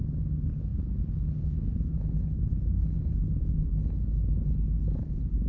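Stray cat purring while being stroked: a steady, low, continuous rumble.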